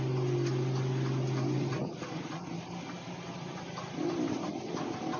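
Electric welding set humming under load as a carbon-rod holder heats and melts lead battery straps and terminals. The loud hum drops away about one and a half seconds in and comes back, weaker and wavering, around three and a half seconds in.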